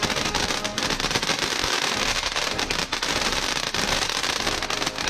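A consumer fountain firework spraying sparks: a steady hiss packed with rapid crackles, which cuts off near the end.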